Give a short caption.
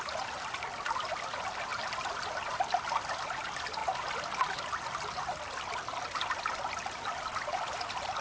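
A small stream running steadily, a continuous trickle full of small gurgles and splashes.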